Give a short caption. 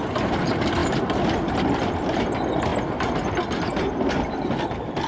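60 cm narrow-gauge passenger coaches and wooden goods wagons rolling past close by, their wheels and couplings clattering and rattling over the track.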